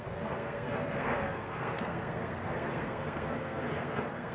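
Steady rumble and hiss of a distant vehicle, with a faint steady whine under it and a single short click about two seconds in.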